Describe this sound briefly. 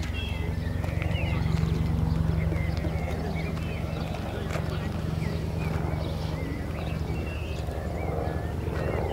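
Outdoor ambience at an amateur football pitch: a steady low buzzing hum with faint, distant shouts from players on the field.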